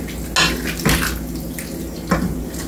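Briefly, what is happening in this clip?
Wooden spoon stirring stew with pasta in an enamel pot: faint wet stirring with a few soft knocks of the spoon against the pot.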